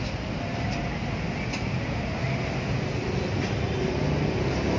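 Steady low rumble of road traffic, an even city-street background noise that grows slightly louder toward the end.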